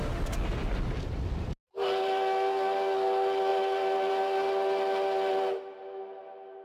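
A loud, noisy rumble of a train passing overhead, then, after a cut, a steam locomotive's chime whistle sounding a steady chord of several notes for about four seconds. It cuts off abruptly near the end and the echo fades away.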